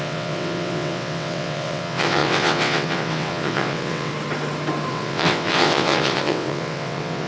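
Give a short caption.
Hitachi hydraulic excavator running steadily, its engine and hydraulics giving a constant hum, with irregular knocks and clanks as the boom and bucket work against logs.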